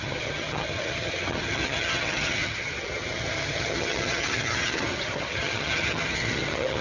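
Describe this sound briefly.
Electric go-karts driving past on an indoor track.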